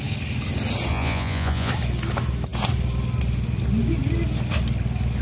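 An engine running steadily, a low even hum, with a few sharp clicks about halfway through.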